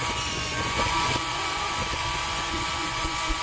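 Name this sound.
power sander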